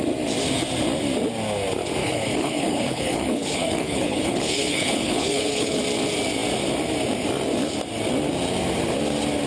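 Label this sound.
dirt bike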